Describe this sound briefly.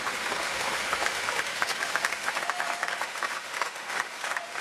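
Audience applauding, a dense patter of many hands with individual sharp claps standing out.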